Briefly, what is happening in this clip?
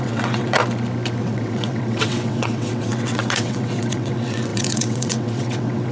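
Paper stickers being peeled from their backing and pressed onto journal pages.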